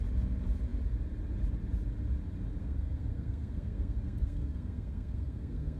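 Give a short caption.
Steady low rumble of tyre, road and engine noise heard inside the cabin of a moving car, with a faint engine hum.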